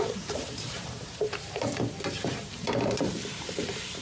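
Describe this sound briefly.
Chicken wings in a palm sugar and vinegar sauce sizzling in a nonstick wok as a plastic spatula stir-fries them, with repeated scrapes and knocks against the pan.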